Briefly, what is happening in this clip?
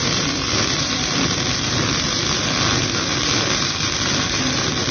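MIG welding arc running with 0.9 mm wire on steel tubing.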